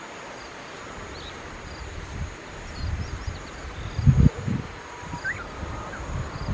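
Uneven low rumbles of wind buffeting the microphone, strongest about four seconds in, over a faint outdoor background with a few short bird chirps near the start and again about five seconds in.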